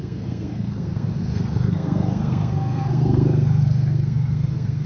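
A motor vehicle's engine running as it passes, a low steady hum that grows louder to a peak about three and a half seconds in, then eases off.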